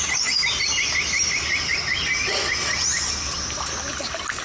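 Rainforest wildlife at dusk: a rapid series of short rising chirps, about five a second, stops about three seconds in. Higher whistled calls and a low steady hum sound beneath it.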